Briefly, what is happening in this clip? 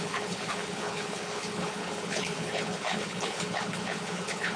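Pork neck, mushrooms and onion sizzling steadily on a hot grill pan.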